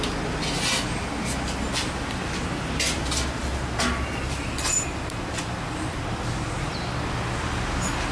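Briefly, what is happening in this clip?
Scattered light clinks and taps, about half a dozen, over a steady low hum.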